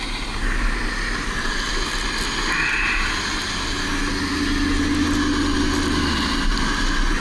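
Motorboat engine running as the boat crosses the river: a steady hum, strongest in the second half, that drops off about a second before the end.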